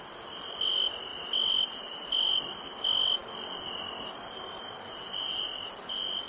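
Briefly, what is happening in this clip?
Crickets chirping on a summer night.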